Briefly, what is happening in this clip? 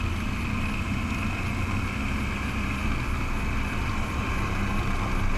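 Can-Am ATV engine running steadily while being ridden along a dirt trail, the level swelling a little now and then.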